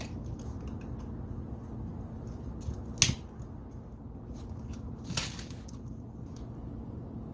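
Hand tools working the wires of a new power cord on a hand grinder: light clicks and handling noise, with two sharp snaps, the louder about three seconds in and a longer one about five and a half seconds in.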